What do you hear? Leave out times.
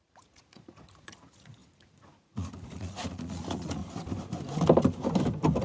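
Irregular knocks, clatter and rustling as a person kneels on a small boat's deck and handles a snagged nylon fishing line.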